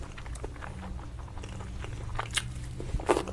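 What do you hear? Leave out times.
Close-miked eating of spicy braised ox foot: chewing and biting.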